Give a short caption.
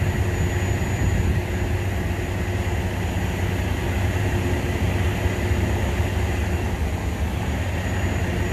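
Steady low rumble of street traffic and vehicle engines at an intersection, with a faint high steady whine over it.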